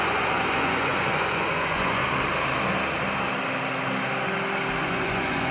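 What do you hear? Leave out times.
New Holland CR9070 combine's diesel engine running steadily, a low even hum under a broad rushing hiss.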